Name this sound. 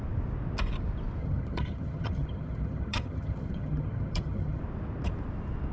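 chopping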